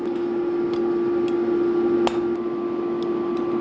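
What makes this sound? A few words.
hammer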